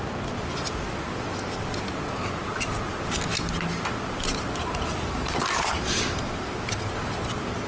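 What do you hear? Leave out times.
Black plastic Raspberry Pi 3 case being handled and turned in the hands.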